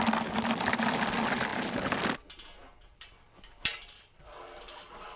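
Dry feed poured from a paper sack into a plastic bucket: a steady rattling hiss that stops abruptly a little over one and a half seconds in. After it come a few light knocks and one sharp click.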